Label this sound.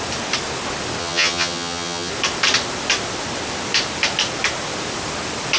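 canvas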